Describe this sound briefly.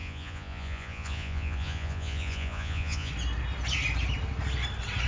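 Birds chirping and calling in a tree.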